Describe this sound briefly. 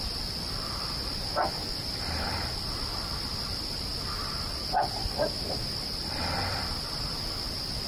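Night insect chorus, a steady high-pitched drone.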